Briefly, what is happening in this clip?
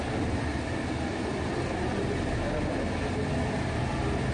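Steady low rumbling background noise, with faint voices in the background.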